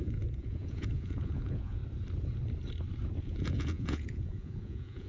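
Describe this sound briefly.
Mountain bike descending a rocky trail: steady low wind rumble on the handlebar-mounted microphone, with frequent clattering and rattling as the tyres drop over rock slabs and the bike shakes.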